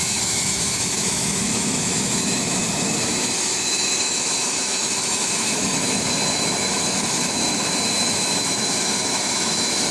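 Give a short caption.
Hoover Power Wash electric pressure washer running, its lance spraying a high-pressure jet of water into a clear acrylic box.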